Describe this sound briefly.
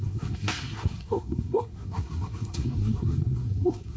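A man breathing hard, heard close, with scattered knocks and clicks as he moves over roots and wood in mangrove mud.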